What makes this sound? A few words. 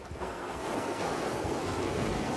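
wind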